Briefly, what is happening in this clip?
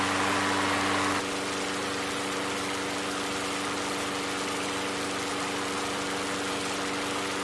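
Briggs & Stratton single-cylinder lawnmower engine running at a steady speed while it burns off a dose of Sea Foam top engine cleaner sprayed into its air intake.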